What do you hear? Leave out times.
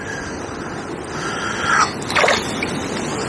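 Steady gusting wind noise.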